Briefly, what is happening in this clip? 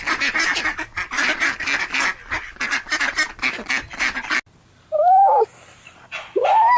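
A bald eagle's high, piping chirps come in quick series.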